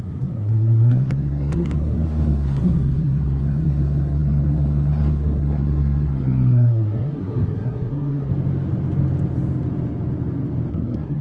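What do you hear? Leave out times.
Car engine and road noise while driving.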